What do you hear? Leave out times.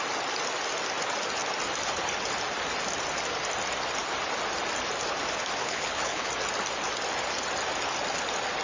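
Shallow water of a small stream running and splashing over rocks below a waterfall: a steady, even rush of water.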